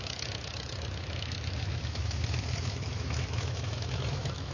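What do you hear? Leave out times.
Focke-Wulf Fw 44 J Stieglitz biplane in flight, its Siemens-Halske Sh 14 seven-cylinder radial engine and propeller running steadily.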